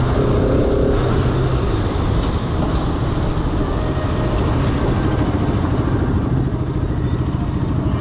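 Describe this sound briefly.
Bajaj Pulsar RS 200's single-cylinder engine running steadily as the motorcycle is ridden, with road and wind noise.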